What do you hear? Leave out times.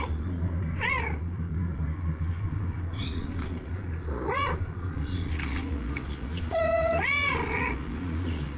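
Domestic cat meowing over and over: about nine short meows, each rising and falling in pitch, some coming in quick pairs.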